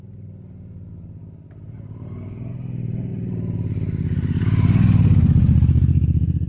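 Cruiser-style motorcycle engine running as the bike rides up and passes close by, with a steady pulsing beat. It grows louder to a peak about two thirds of the way through, then cuts off suddenly at the end.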